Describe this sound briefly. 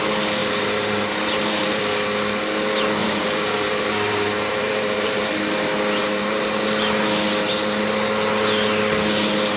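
Vacuum cleaner running steadily with a high motor whine while a hose attachment is worked over a debris-covered shag rug.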